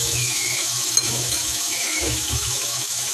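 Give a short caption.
Butter melting and sizzling in a nonstick frying pan.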